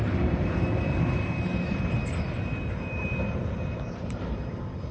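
Freight train of autorack cars rolling past on the rails, a steady low rumble that fades as the end of the train moves away.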